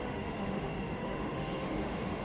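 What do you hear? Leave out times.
Metro train running, heard from inside the carriage: a dense rumble of wheels on rails.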